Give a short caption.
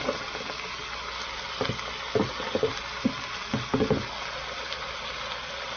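Onions, vegetables and macaroni sizzling in a stainless steel pot while a wooden spoon stirs them, a steady hiss throughout.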